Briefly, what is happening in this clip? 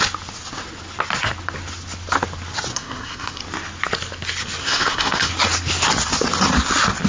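A sheet of A5 copy paper being folded and creased by hand: irregular rustles and crinkles, with sharp clicks as the folds are pressed flat.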